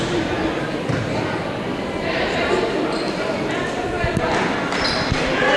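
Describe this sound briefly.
Gymnasium crowd murmur echoing in a large hall.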